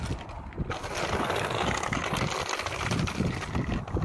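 Gravel crunching as a child's small bicycle rolls up close on a gravel path, a dense crackle that thickens about a second in.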